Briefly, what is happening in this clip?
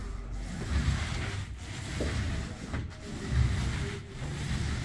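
Paint roller on an extension pole rolling wet paint across a ceiling.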